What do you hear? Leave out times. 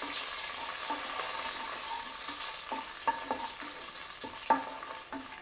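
Whole spices sizzling in hot ghee and oil in an aluminium pressure-cooker pan as they are tempered, stirred with a wooden spatula.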